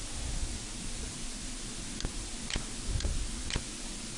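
Four computer mouse button clicks, evenly spaced about half a second apart in the second half, over a steady low hum.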